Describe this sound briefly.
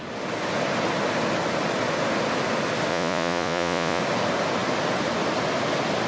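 River whitewater cascades rushing steadily over rocks.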